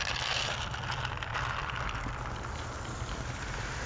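Feed rattling as it is shaken in a plastic bucket to call a cow to feed: a dense, crackly rattle loudest in the first second, then going on more softly.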